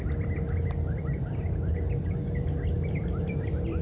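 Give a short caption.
Baby monkey giving repeated short, rising squeaks.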